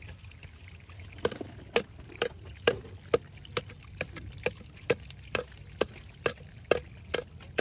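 Sharp, evenly spaced strikes of a hand tool, about two a second, starting about one and a half seconds in, over a faint trickle of running water.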